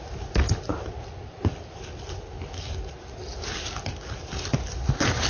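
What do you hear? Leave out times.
Leaf litter and twigs rustling and crackling under a hand picking yellowfoot chanterelles from the forest floor.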